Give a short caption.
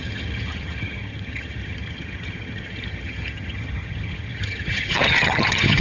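Water splashing and sloshing against a GoPro camera at the beach, in irregular loud bursts with quieter spells between.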